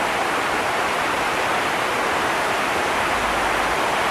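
Steady rain falling on a leafy woodland: an even, unbroken hiss.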